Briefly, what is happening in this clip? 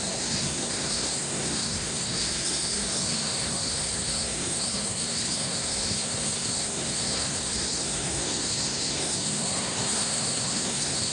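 Summer cicada chorus making a steady, high-pitched drone that never lets up, with a faint steady low hum beneath.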